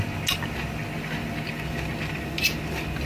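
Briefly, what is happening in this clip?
Metal fork and knife clicking and scraping against a ceramic plate as a salted capelin is handled.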